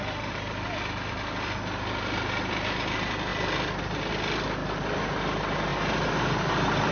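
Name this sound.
concrete pump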